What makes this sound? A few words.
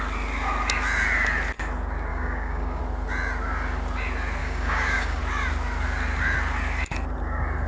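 crow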